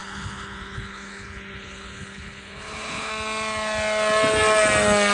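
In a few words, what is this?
RC plane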